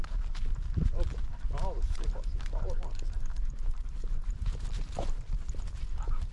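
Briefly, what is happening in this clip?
A walking dog heard through a camera strapped to its harness: a steady run of knocks, scuffs and low rumble as the mount jostles with every stride, over the dog's footfalls.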